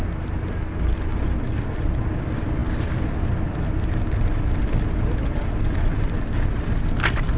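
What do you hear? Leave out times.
Steady low rumble of a highway coach's diesel engine and tyre noise, heard from inside the passenger cabin while driving through town.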